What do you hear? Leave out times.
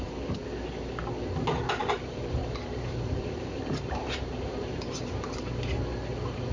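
Silicone spatula pressing and scraping soft homemade butter on a wooden board to work out the leftover milk.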